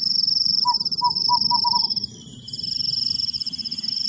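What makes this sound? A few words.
cricket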